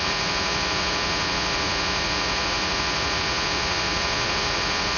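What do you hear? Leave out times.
Steady electrical hum with hiss, unchanging throughout, with no game sound in it.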